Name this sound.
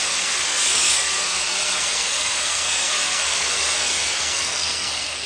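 angle grinder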